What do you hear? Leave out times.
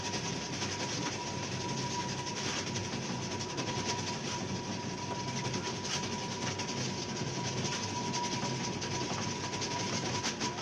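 Electric ice block crusher running and crushing ice: a loud, continuous rattling clatter of ice chips being ground and thrown out, with a steady whining tone through it and sharper clicks now and then.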